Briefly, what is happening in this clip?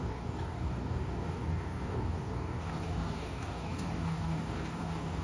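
Deutz-Fahr combine harvester running steadily while harvesting barley: a loud, steady low drone from the diesel engine and threshing machinery.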